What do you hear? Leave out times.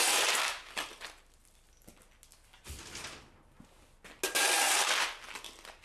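Steel shovel scraping dirt off a concrete slab: a sharp clink of the blade on the concrete.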